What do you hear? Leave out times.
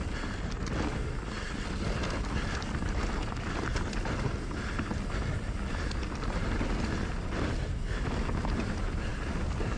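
Mountain bike rattling over a rough dirt trail at speed, with steady wind buffeting the microphone and many small clatters from the frame and tyres.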